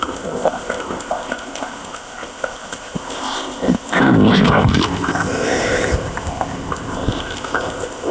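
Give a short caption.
Underwater breathing through a scuba regulator.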